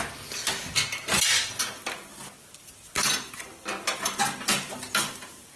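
Pliers working locked spade-connector clips off the metal terminals of a microwave's thermal cutoff: scattered clicks and scrapes of metal on metal, with a sharp click about three seconds in.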